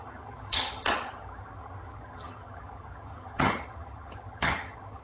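Four sharp slaps of a signer's hands making contact while signing: two in quick succession about half a second in, then two more about a second apart, over a low steady room hiss.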